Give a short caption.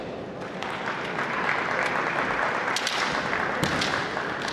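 Kendo exchange: bamboo shinai clacking and sharp stamping footfalls on a wooden floor.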